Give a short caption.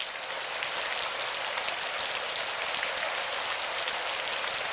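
Steady rain falling.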